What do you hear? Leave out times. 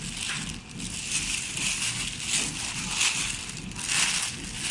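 Thin clear plastic air-pillow film crumpled and handled by hand: a continuous, irregular crinkling and crackling.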